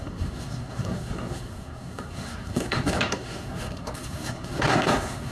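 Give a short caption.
Cardboard box being handled and lifted with a heavy heater inside: scraping and scuffing of cardboard, with a few knocks.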